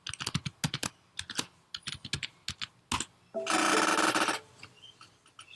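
Computer keyboard typing a password: a quick run of key clicks ending in one sharper, louder key press about two and a half seconds in. Half a second later comes a brief noisy burst about a second long.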